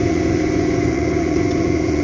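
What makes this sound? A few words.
machine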